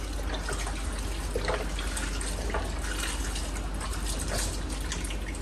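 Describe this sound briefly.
Chicken stock poured steadily from a 32-ounce carton into a pot of soup ingredients.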